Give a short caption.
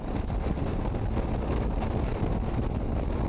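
Motorcycle at steady highway speed: a heavy rush of wind on the microphone over the engine and road noise, with a faint steady hum and no change in pace.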